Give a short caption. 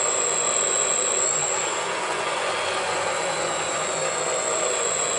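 Turnigy Aerodrive SK3 brushless outrunner motor, driven by an RC speed controller, running the mini lathe spindle through its gears: a steady whir with a constant high whine. The pitch dips slightly now and then as the chuck is loaded by hand.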